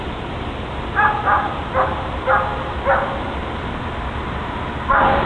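A dog barking faintly in the distance: a run of about five short barks, a pause, then four more, roughly two barks a second.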